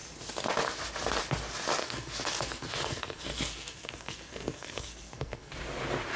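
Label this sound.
baking soda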